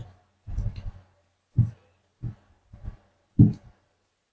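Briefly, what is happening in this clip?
Knife tip stabbing repeatedly into a skinned chicken drumstick and knocking on the wooden cutting board beneath.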